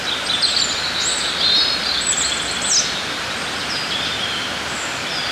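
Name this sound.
bird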